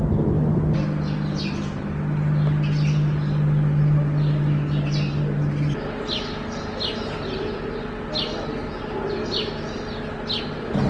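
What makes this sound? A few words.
bird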